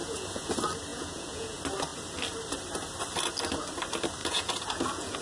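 Two month-old Highlander kittens wrestling on a fleece cat bed: faint scratching, rustling and soft tapping of paws and claws, busiest around the middle of the stretch.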